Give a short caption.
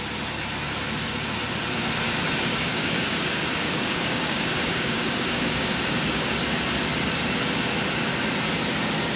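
Sawmill band saw running and cutting through a teak log, a steady loud noise.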